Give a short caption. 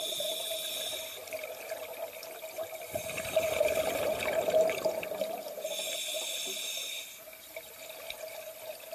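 Scuba regulator breathing underwater.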